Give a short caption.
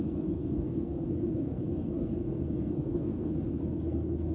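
Steady low rumble of a Boeing 737's engines and airflow heard from inside the passenger cabin in flight after takeoff.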